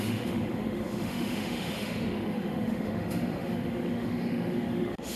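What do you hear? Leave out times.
Large CNC lathe's boring tool cutting the bore of a heavy steel workpiece.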